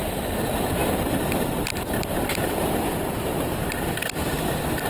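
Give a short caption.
Steady rushing wind and road rumble on a handlebar-mounted camera as a bicycle is ridden along a paved street, with frequent short rattles and knocks from the bike over bumps. A motor vehicle's low hum rises and fades at times, as traffic passes.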